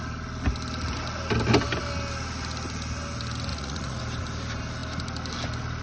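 Boat's outboard motor running steadily, a low even hum. A sharp knock sounds about half a second in, and a short louder burst of sound near two seconds.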